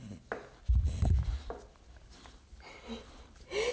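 Close-up handling sounds of a dog being petted as it lies on the floor: a few dull low thumps about a second in, light rustling, and a short pitched vocal sound near the end.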